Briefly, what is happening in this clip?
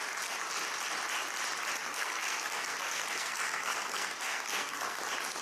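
A room of people applauding steadily.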